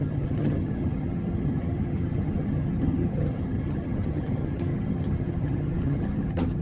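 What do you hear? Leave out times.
Motor vehicle running, a loud, steady low rumble.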